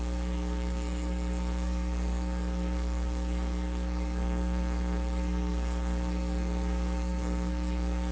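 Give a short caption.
Steady electrical mains hum and buzz, a stack of unchanging tones with a hiss over them; no ring or crowd sounds stand out.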